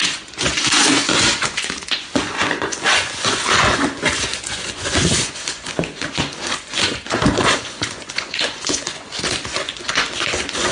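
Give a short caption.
A cardboard box being opened by hand: strips of tape and paper torn off and cardboard and paper crinkling and rustling in irregular bursts.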